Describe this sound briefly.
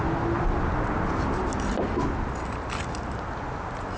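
Knife and salmon being handled on a plastic fish-cleaning table during gutting.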